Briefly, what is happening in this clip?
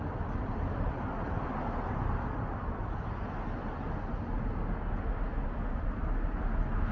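Steady city street traffic noise: a continuous rumble and hiss of passing vehicles and road noise, heard from a moving bicycle.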